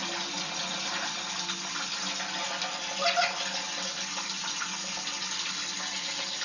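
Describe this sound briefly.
Tap water running steadily into a plastic bucket, with a few brief knocks and splashes.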